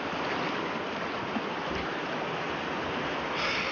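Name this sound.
stream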